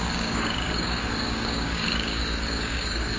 桃米紙教堂, 桃米里桃米巷 - Frogs chirping
Frogs chirping, Traffic Sound
Nantou County, Puli Township, 桃米巷52-12號, 18 April